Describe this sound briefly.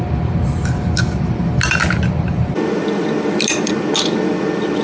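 Dry manicotti pasta shells with hot dogs inside tapping and clicking against one another and against a glass baking dish as they are set down, about fifteen light, sharp taps at irregular spacing over a low steady hum.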